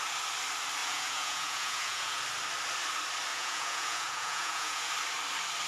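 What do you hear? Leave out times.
Hose spray nozzle jetting water onto the back of an exposed screen-printing screen.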